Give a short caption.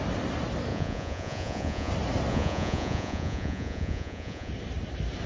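Small waves breaking and washing up a sandy beach, the surf swelling and easing as each wave comes in, with wind buffeting the microphone.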